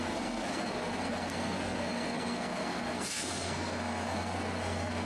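Two F40PH-2 diesel locomotives, each with a 16-cylinder EMD 645 two-stroke engine, running steadily as they haul the train out. A short hiss of air cuts in about three seconds in.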